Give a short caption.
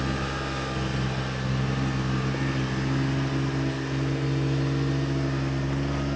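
John Deere 755 compact tractor's engine running steadily at working throttle, its pitch dipping briefly a few times as it takes load.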